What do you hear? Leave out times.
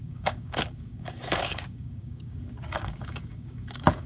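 Small hard objects being put back into a plastic basket and shuffled around inside it: irregular clatters, scrapes and rustles, with a few sharper knocks.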